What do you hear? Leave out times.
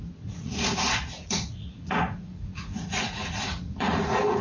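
Kitchen knife slicing through peeled pineapple on a wooden cutting board.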